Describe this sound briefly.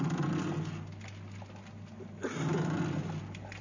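Soap-noodle mixer running: a steady motor hum.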